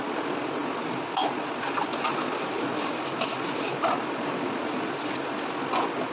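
Steel utensils clinking against each other and the sink as they are washed by hand, a few sharp clinks over the steady hiss of running tap water.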